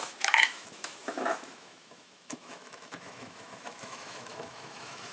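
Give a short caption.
A Morakniv FireKnife slicing through packing tape on a cardboard shipping box, with irregular scrapes, clicks and taps as the box is handled.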